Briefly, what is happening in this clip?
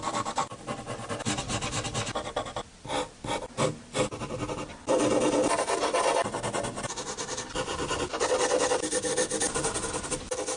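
Graphite pencil scratching on drawing paper: quick, irregular sketching and hatching strokes, with a few short quieter pauses.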